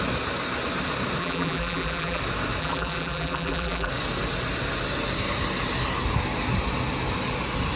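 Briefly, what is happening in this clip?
Truck engine running steadily, driving the hydraulics of a truck-mounted crane (boom loader) that is lifting a load of boards, with a few brief knocks.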